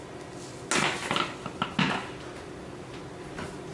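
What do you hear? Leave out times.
Kitchen handling sounds.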